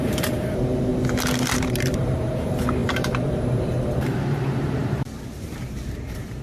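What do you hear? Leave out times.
Supermarket ambience.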